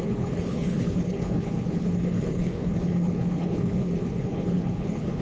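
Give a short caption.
Cabin noise inside an Airbus A320-family airliner, heard from a window seat over the wing: the turbofan engines run steadily under a constant rush of air.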